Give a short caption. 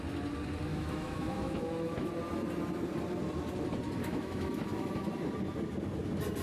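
Merseyrail Class 508 electric multiple unit accelerating past, its traction motors giving a whine that rises in pitch.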